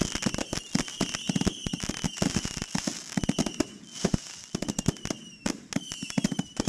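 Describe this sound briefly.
Fireworks going off in a rapid, dense barrage of bangs and crackles.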